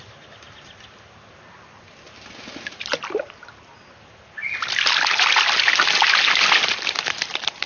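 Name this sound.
bird bathing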